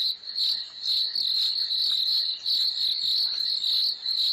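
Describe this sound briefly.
A loud, continuous night chorus of chirping insects.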